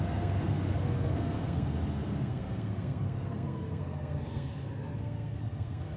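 Scania 113 truck's 11-litre straight-six diesel heard from inside the cab, pulling steadily in third gear down a long steep grade with road noise. A faint whine slowly falls in pitch, and a brief hiss comes about four seconds in.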